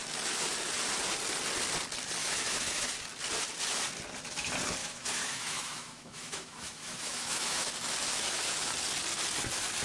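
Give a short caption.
Electric meat grinder mincing raw meat.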